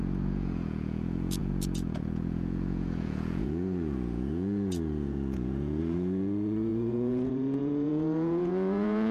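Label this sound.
motorcycle engine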